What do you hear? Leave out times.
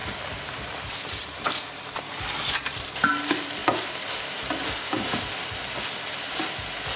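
Orange sauce sizzling in a non-stick frying pan as crispy tofu cubes are added and stirred through it with a spatula. A steady sizzle runs under repeated sharp knocks and scrapes of the spatula against the pan and baking tray.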